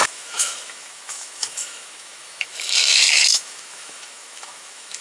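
A small ice-fishing rod and reel being handled over the hole: a few faint clicks, then a rustling burst lasting about a second, about three seconds in.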